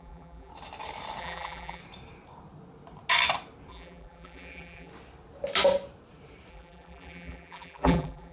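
Handling sounds at a small tin alcohol burner being filled from a syringe: a soft rustle about half a second in, then three short knocks about two and a half seconds apart, the last a deeper thunk as the burner is moved.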